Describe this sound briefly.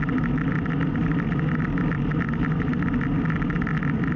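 Steady, loud wind noise rushing over an action camera's microphone while riding a bicycle into a head wind.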